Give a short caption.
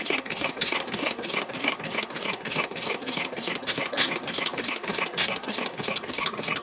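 Lister CS 6/1 single-cylinder diesel engine running steadily.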